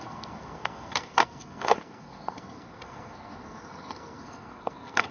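Sharp plastic clacks and knocks as a chainsaw's plastic side cover is fitted back over the bar and chain: three in quick succession about a second in, and one more near the end.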